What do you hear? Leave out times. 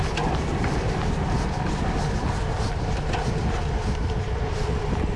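Wind rumbling on the microphone and the rattle of a cyclocross bike rolling over dirt, brick paving and wooden boards, with frequent small clicks and knocks from the bike and camera mount.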